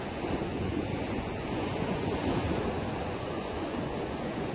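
Surf at high tide breaking and washing against a concrete seawall, a steady rush of water, with wind buffeting the microphone.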